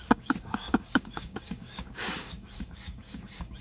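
Hand pump inflating a 65 cm gym ball: quick, regular pump strokes, about four or five a second, each with a short squeak, and a brief hiss of air about halfway through.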